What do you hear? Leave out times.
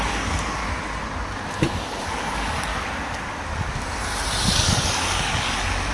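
Road traffic on a busy street.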